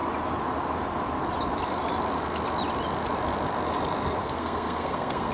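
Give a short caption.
Steady outdoor background noise, with a few faint, short, high bird-like chirps.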